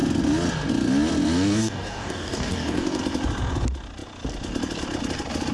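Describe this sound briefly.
KTM 300 two-stroke dirt bike engine heard from on the bike, revving and pulling up through the gears in rising sweeps.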